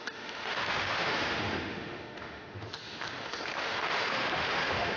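Audience clapping and applauding in a large hall, swelling twice, with a few sharp cracks about three seconds in.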